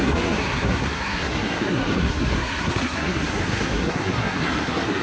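Wind buffeting the microphone over a steady rush of choppy sea.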